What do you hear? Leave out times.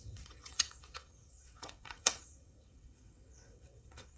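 Scattered sharp clicks and taps as air rifle parts are handled and fitted together by hand on the bench.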